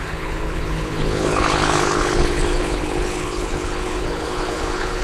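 Motor traffic passing a moving bicycle: tyre and engine noise swells about one and a half seconds in, and an engine hum carries on after it, over a steady low rumble of wind and road on the bike-mounted microphone.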